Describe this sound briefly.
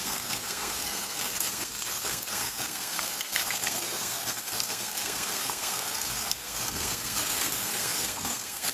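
Coated chicken strips deep-frying in hot oil in a pan: a steady sizzle with many fine crackles.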